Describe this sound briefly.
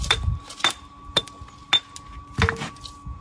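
A tool knocking on stone.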